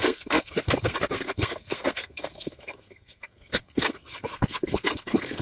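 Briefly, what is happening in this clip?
Spatula stirring flour into cake batter in a steel mixing bowl.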